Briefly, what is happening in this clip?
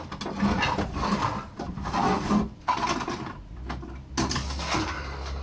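Clicks, scrapes and small rattles of a screwdriver and screws being worked on the plastic rear casing of an LCD monitor.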